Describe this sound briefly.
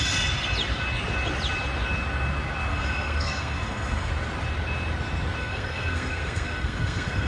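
Distant Tait electric train running.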